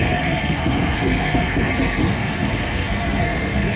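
Steam-hauled train passing close by: the LNER A4 locomotive's tender and then its coaches roll past with a steady rumble of wheels on the rails.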